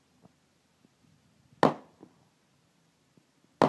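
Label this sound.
handgun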